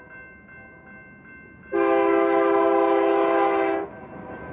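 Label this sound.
freight train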